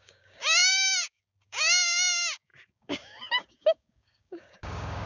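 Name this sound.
goat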